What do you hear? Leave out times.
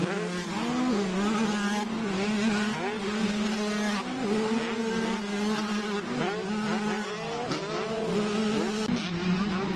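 Several vintage two-stroke motocross bikes revving hard over a jump, their engines overlapping and rising and falling in pitch again and again.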